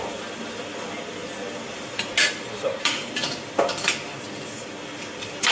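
Long metal spoon clinking and scraping against a large stainless steel pot as it is stirred: about five sharp clinks spread over the last few seconds, over a steady background hiss.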